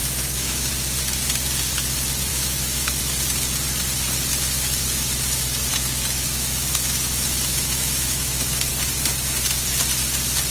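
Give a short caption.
Engines of a Kubota and a DR Power brush mower running steadily while cutting tall dry reeds: a constant low drone with a steady hiss over it.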